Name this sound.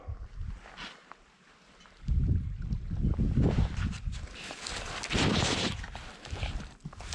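wind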